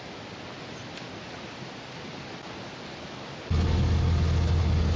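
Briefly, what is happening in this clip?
Steady engine drone and road noise heard from inside a moving vehicle.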